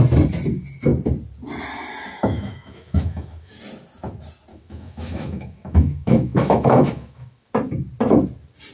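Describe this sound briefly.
Irregular wooden knocks and thuds as clamps, tools and lengths of wood are handled while a glued rail is fitted and clamped to a wooden dory's hull.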